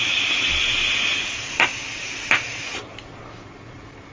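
Steady hiss of vape devices being drawn on, air pulled through the atomisers, which fades out about one and a half seconds in. Then come two sharp clicks close together, the loudest sounds.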